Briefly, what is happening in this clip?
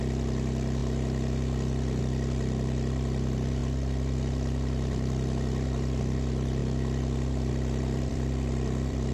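Porsche 991 Targa 4's 3.0-litre twin-turbo flat-six idling steadily through a Fi Exhaust valved catback muffler and catless downpipe.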